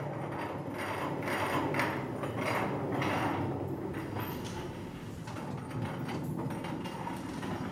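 Loud, continuous mechanical rattling and clatter: a dense run of clicks over a low rumble, swelling up at the start and then holding steady.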